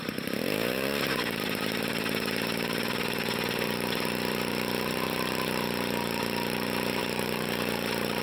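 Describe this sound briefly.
Small two-stroke engine of a Jiffy gas ice auger running at low speed.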